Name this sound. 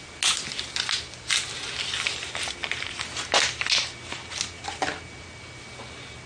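plastic packaging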